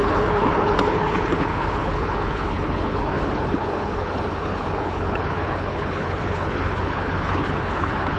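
Steady, loud rumble of aircraft turboprop engines running, with a whining tone that fades out in the first second or two.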